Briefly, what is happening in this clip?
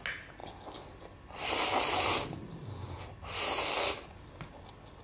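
Close-miked eating.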